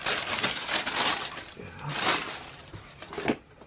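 Shoebox tissue paper rustling and crinkling as it is pulled aside and a sneaker is lifted out, then one sharp tap near the end, the loudest moment.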